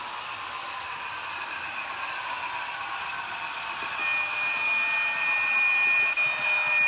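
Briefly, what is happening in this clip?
HO-scale model trains running on the layout: a steady mechanical rumble of small electric motors and wheels on track, with a pitch that slowly falls.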